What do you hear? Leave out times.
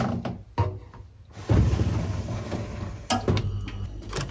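Plastic freezer drawers of an IRIS OHYAMA drawer-type freezer being handled: clicks and knocks, a drawer sliding out with a knock.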